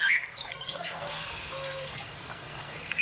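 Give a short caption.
Orange-headed thrush (anis merah) singing in a harsh voice.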